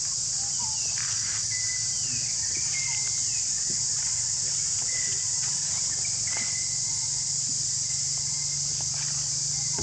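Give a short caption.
Steady, high-pitched chorus of insects, with faint short chirps and scattered light clicks over it.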